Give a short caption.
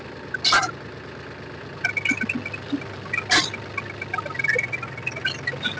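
Powertrac 439DS tractor's diesel engine running steadily during a test drive in which the right-side dry brake drags even with the pedal released.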